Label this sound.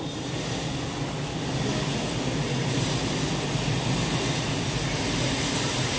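traffic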